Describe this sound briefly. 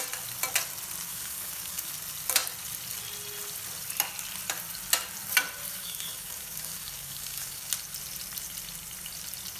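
Sliced onions and green chillies sizzling steadily in hot oil in a stainless-steel kadai, with sharp clicks and clinks from a steel ladle knocking and scraping against the pan as they are stirred, most of them in the first two-thirds.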